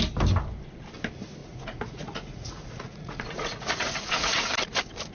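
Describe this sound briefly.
Floor jack and jack stand being worked under a zero-turn mower: scattered metal clanks and knocks.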